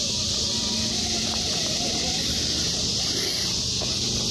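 Steady, high-pitched chorus of night insects, an even hiss-like drone, with a couple of faint clicks beneath it.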